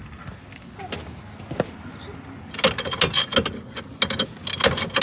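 Metal hand tools and a small nut and bolt clinking as a jet ski's nozzle linkage bolt is undone: a few faint clicks at first, then from about halfway on a busy run of sharp, irregular metallic clicks.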